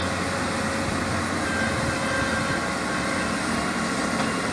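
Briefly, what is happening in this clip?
Komatsu PC210 hydraulic excavator's diesel engine running with a steady drone as the machine digs and scoops earth, with a couple of short knocks.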